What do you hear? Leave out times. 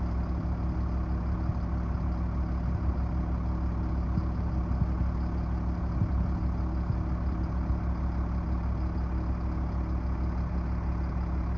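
Diesel engine of a 2000 Sterling vacuum truck running steadily at idle, a constant low hum that does not change pitch or level.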